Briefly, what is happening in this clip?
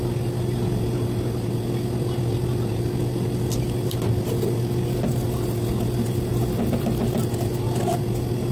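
Gloved hands handling a glass candle jar and sheets of labels.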